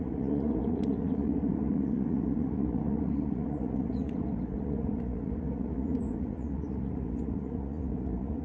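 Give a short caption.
Steady low outdoor background rumble, with faint high bird chirps now and then.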